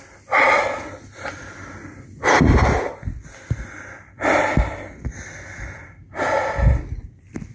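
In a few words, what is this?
breathing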